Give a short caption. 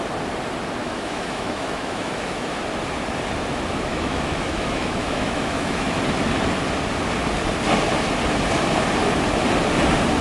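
Ocean surf breaking on a rocky shore.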